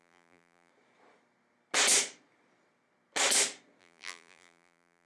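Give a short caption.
Pneumatic brad nailer driving nails into an MDF jig.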